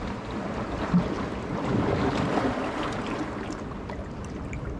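Shallow rock-pool water sloshing and lapping close to a camera at the water's surface, stirred by someone wading and reaching into the pool. A short low sound stands out about a second in.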